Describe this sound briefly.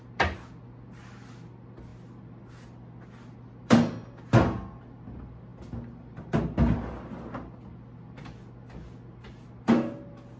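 A broom sweeping a hard kitchen floor.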